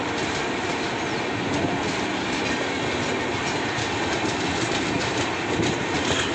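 Red-and-grey LHB passenger coaches rolling past alongside the platform, a steady rumble of wheels on the rails.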